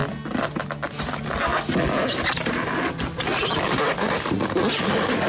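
Expanded polystyrene packing pieces squeaking and scraping against each other as they are pressed and worked into place around a turntable, in short irregular rubs.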